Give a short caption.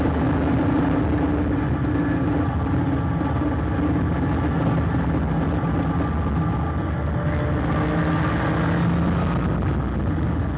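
Car running at speed on an oval track, picked up by a bumper-mounted camera: a steady, loud mix of engine and road noise.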